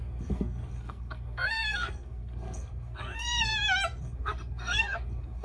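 A ten-day-old kitten mewing while held for bottle-feeding: four thin, high-pitched cries, each rising and falling, the second about a second long and trailing down in pitch.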